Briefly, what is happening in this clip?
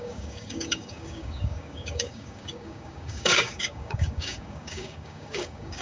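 Garden fork tines scraping and clicking through loose soil in irregular strokes.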